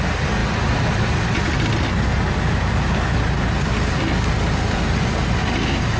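Hummer H3 engine running steadily at a slow crawl, with a continuous low rumble.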